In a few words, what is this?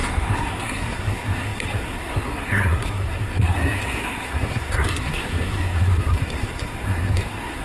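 river rapids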